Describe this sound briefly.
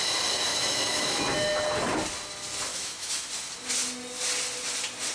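Odakyu 4000 series subway car doors closing at a station: a loud steady hiss comes in through the open doorways.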